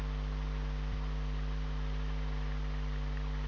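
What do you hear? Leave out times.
Steady electrical mains hum on the recording, made of several low tones held throughout over faint hiss.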